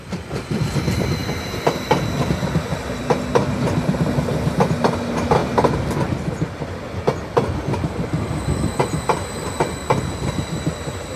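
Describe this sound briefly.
A Greater Anglia multiple-unit passenger train running past at close range, its wheels clicking over rail joints and points, with thin high squealing tones above the rumble.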